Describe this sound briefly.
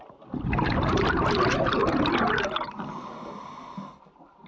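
Scuba diver breathing through a regulator underwater.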